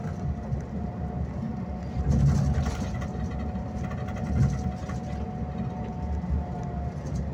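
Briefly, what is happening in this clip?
Scania K360IB coach driving on the road, its engine and road noise heard from the driver's cab.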